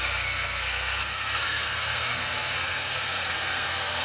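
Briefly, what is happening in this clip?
John Deere 8360RT tracked tractor's six-cylinder diesel engine running under heavy load while pulling an eight-furrow reversible plough, with steady track and running noise.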